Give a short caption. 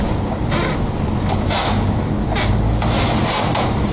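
Laptop keyboard keys being typed: a handful of scattered, separate key clicks while a terminal command is entered, over faint room tone.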